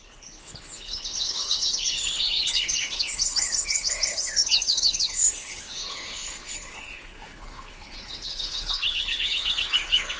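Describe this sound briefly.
Several songbirds singing together.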